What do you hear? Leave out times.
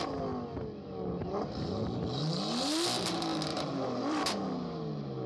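Two stationary cars, a Ford Focus RS with a turbocharged five-cylinder and a Nissan Skyline R32 with a straight-six, revved hard over and over, their engine notes rising and falling across each other. Sharp pops and cracks come several times as the revs drop.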